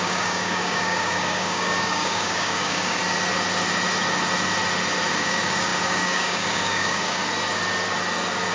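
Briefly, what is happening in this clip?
Spindle moulder on a GIBEN combination woodworking machine running steadily after start-up, its motor and spindle making a constant hum.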